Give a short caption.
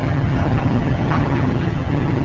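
Front-loading tumble dryer running on a cotton drying cycle, its drum turning with a steady low hum while the kitchen towels inside tumble, giving an occasional soft knock.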